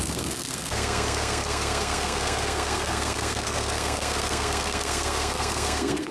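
Steady rain falling on a wet hard surface, an even hiss with a low rumble underneath. It starts abruptly about half a second in and cuts off sharply near the end, leaving a few faint clicks.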